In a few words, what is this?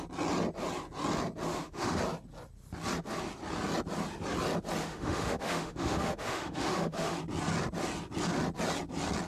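cutting board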